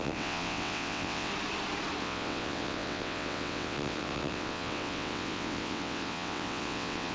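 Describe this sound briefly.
Steady noise on a cruise ship's open top deck: a constant rushing roar with several steady machinery hums running through it.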